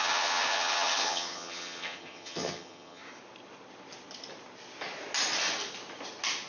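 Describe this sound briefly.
Electric heat gun running steadily, a fan hum with a whine of several steady tones, heating shrink tubing over a brass fitting.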